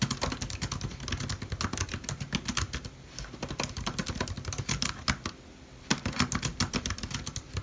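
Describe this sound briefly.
Fast typing on an LG laptop's keyboard.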